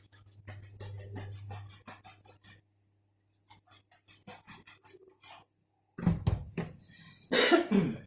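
Quick, rapid strokes of a bristle shoe brush buffing a wax-polished leather shoe to raise the shine, pausing briefly about three seconds in. About six seconds in there is a heavy thump, followed near the end by a short, louder burst of noise.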